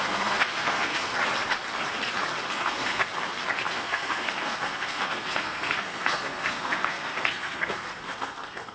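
A large audience applauding, a dense patter of many hands clapping that dies away near the end.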